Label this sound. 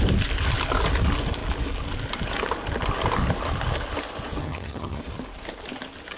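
mountain bike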